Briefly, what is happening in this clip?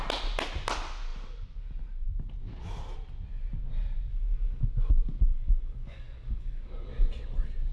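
Basketball bouncing repeatedly on a hardwood gym court, in irregular strokes that ring in a large hall, with men's voices in between.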